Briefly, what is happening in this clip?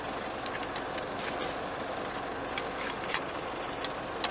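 Vehicle engine idling steadily.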